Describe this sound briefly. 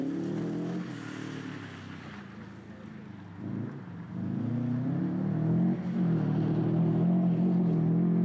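Subaru Impreza STI's turbocharged flat-four engine revving hard under acceleration, its pitch rising and falling as the driver lifts off and changes gear.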